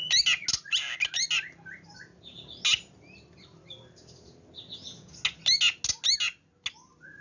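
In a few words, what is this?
drongo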